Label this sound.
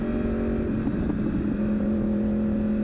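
motorcycle engine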